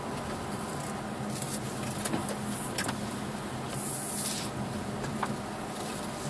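2007 Subaru Forester's flat-four engine and tyres running steadily on a snowy track, heard from inside the cabin as a constant hum. A few sharp clicks break through, and there is a brief hiss about three and a half seconds in.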